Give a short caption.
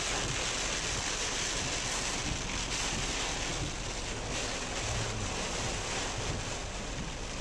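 Heavy rain falling on a parked car's roof and windshield, heard from inside the car as a dense patter that grows gradually quieter through the span.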